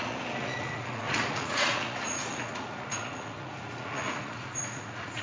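Sectional garage door rolling down on its track, its panels clattering and rattling several times over a steady low hum.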